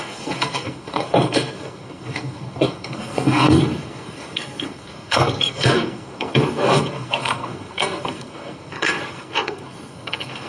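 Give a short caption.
Steel G-clamps being fitted and their screws wound tight on a wooden batten at the edge of a wooden workbench.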